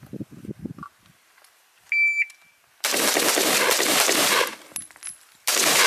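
A shot timer beeps once about two seconds in. About a second later comes rapid rifle fire in a long string that runs together, then a second, shorter string near the end.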